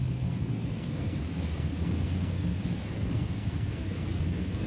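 Car driving through deep standing floodwater in heavy rain: a steady low drone of engine and tyres pushing through water under a hiss of rain and spray. The drone drops a little in pitch about a second in.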